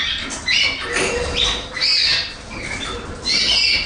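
Caged canaries chirping: a handful of short, high calls in quick succession, with brief pauses between them.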